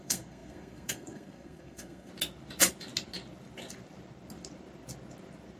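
Wet mouth clicks and smacks of people biting into and sucking ripe mango slices: about half a dozen short, scattered clicks over a quiet background, the loudest about two and a half seconds in.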